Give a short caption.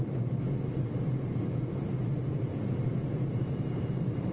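Steady cabin noise inside a Boeing 747 in flight on approach, heard from a window seat by the wing: the even drone of its Rolls-Royce RB211 engines and airflow, with a deep hum and faint steady high whines above it.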